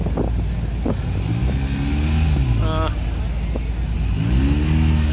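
City street traffic: a steady low rumble of engines, with vehicles rising and falling in pitch twice as they pull away and ease off.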